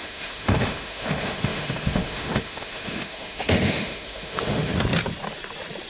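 Large banana leaves rustling and crackling as they are handled and pressed against bamboo poles, with a few sharp snaps, the loudest about three and a half seconds in.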